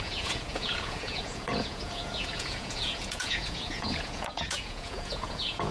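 Birds calling: many short chirps that slide downward, overlapping one another. A few sharp clicks cut through, the loudest about four and a half seconds in.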